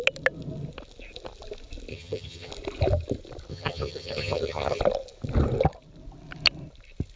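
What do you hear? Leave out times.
Muffled underwater gurgling and sloshing through a camera housing, with scattered sharp clicks and knocks from handling the spear and a speared tuna.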